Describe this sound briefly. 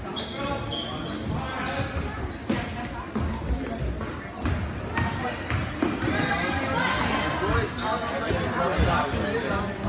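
A basketball dribbled and bouncing on a hardwood gym floor during a game.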